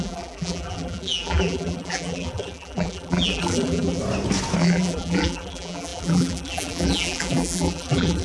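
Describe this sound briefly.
Pigs grunting in a pen: many short, uneven grunts one after another.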